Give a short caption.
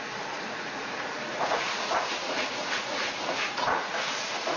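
Fresh ho fun noodles stir-frying in a wok over a gas wok burner at full heat: a loud steady hissing and sizzling, with a metal ladle scraping and clanking against the wok many times.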